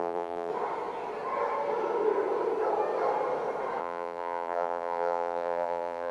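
Many dogs barking and yipping at once, a steady din that echoes through a large hall.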